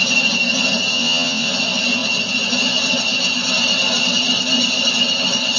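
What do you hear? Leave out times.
English Electric Class 40 diesel locomotive's engine running steadily, with the high, steady turbocharger whistle that earned the class its nickname "Whistlers".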